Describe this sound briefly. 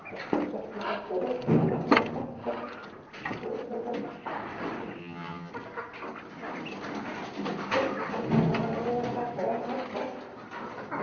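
Caged poultry calling over and over, with scattered sharp knocks and rattles from wire cages being handled.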